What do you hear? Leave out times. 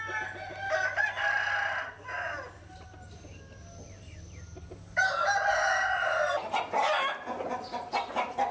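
Bantam roosters crowing again and again.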